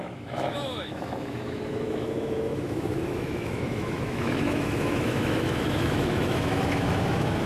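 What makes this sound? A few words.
car engine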